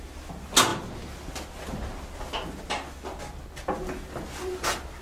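Sharp metallic clicks and clunks of hand-worked levers and fittings on the stopped EMD 567B V16 diesel engine as it is readied for starting, a handful of separate knocks a second or so apart, with a few short squeaks near the end.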